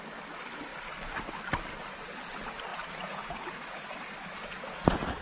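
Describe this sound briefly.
Creek water running, a steady rushing hiss, with a few small clicks and a knock.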